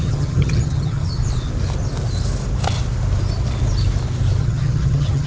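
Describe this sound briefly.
Outdoor ambience with a steady low rumble, soft steps and rustling in the grass, and a few faint high chirps.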